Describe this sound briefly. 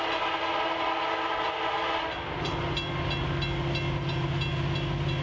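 Level-crossing warning bell ringing rapidly and steadily as the signals flash.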